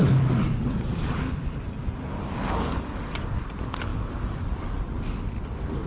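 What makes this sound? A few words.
ferry engine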